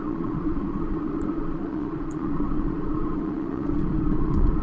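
Steady low electrical hum with faint hiss, with a few faint clicks scattered through it.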